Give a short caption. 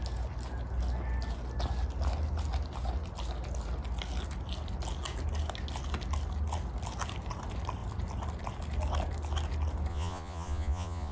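American bulldog chewing and biting a chunk of raw meat.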